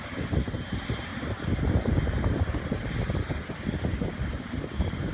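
Jet engines of a Boeing 777 freighter running as it rolls along the ground after landing: a steady high whine over an uneven low rumble.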